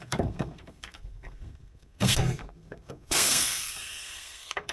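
Pneumatic pop-rivet gun setting blind rivets to fix a hinge bracket to a fiberglass hood: a sharp snap about two seconds in, then another about a second later followed by a rush of exhaust air that fades over about a second and a half. Light clicks of parts being handled come before.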